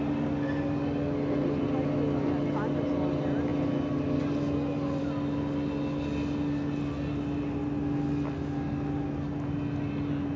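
A steady mechanical drone from a running engine or generator, holding one low pitch without rising or falling, with faint voices in the background.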